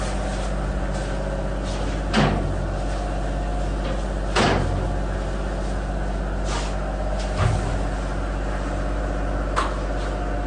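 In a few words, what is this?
machine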